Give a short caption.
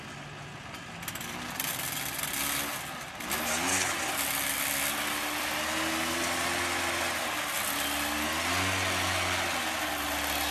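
Kawasaki TH48 two-stroke engine on an Iseki walk-behind four-blade mulching mower. It is idling.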